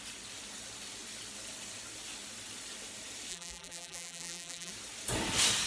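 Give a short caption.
Water gushing through a diesel particulate filter in a cleaning machine and splashing onto a metal grate.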